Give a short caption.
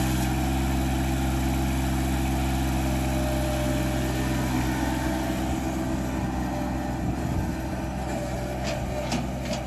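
John Deere 2305 compact tractor's 24 hp three-cylinder diesel engine running steadily just after starting.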